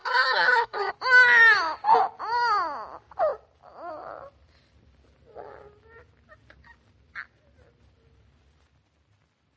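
Newborn baby crying in a run of short wailing cries, each rising then falling in pitch. About four seconds in, the cries fade to small whimpers that die away near the end.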